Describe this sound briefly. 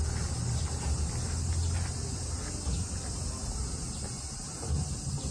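Steady, unbroken drone of cicadas in summer trees, over a low rumble.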